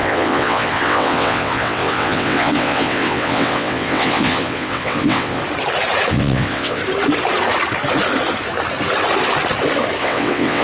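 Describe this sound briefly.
People wading through shin-deep muddy floodwater, their steps sloshing and splashing at irregular intervals over a steady sound of moving water.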